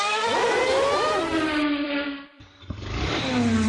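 Racing engines revving and sweeping past, several at once, their pitch climbing and then dropping away as they pass. The sound dips briefly about two and a half seconds in before another pass.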